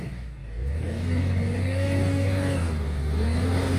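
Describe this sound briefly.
Diesel engine of a JCB 432 wheel loader running under load as it pushes and levels gravel with its bucket. Its pitch wavers with the work and the engine speed drops briefly several times, about five dips, before picking up again.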